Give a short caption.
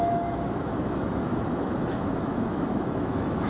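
Hanshin 8000 series six-car electric train pulling out of a station and accelerating past.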